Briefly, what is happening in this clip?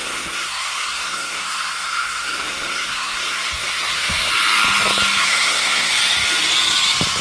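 Jouef HO model locomotive's small electric motor whining steadily as the freight train runs round the track.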